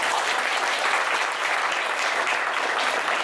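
Audience applause, breaking out suddenly and staying steady.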